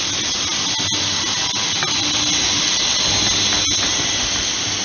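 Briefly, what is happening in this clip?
Z-gauge model electric locomotive running along the track, a thin high-pitched whine and hiss from its tiny motor and wheels.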